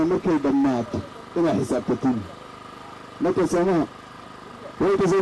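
A man speaking loudly in Somali into a microphone, in four short phrases separated by pauses.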